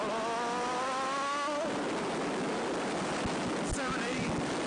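Yamaha YBR125's single-cylinder engine revving up steadily under acceleration, its pitch rising for about two seconds before dropping away, with a brief dip and rise in engine note near the end, all over a constant rush of riding wind on the microphone.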